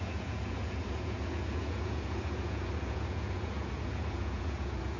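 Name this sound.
train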